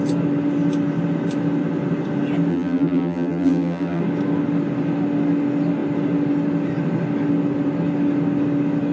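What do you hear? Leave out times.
Cabin noise inside an Airbus A320 airliner in descent: a steady rush of airflow with the even drone of the engines.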